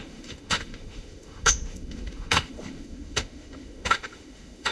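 A long-handled metal digging tool striking stony, rubble-filled earth, six sharp clinks at about one a second, one of them with a brief metallic ring.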